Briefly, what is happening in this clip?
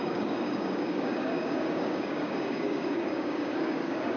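Alstom Citadis 302 light-rail tram pulling into an underground station platform.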